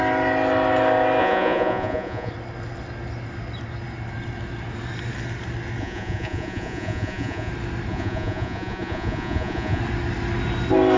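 Air horn of an approaching CN freight locomotive sounding a long blast that cuts off about two seconds in, then sounds again near the end. A steady low train rumble runs underneath and grows slowly louder as the locomotive nears.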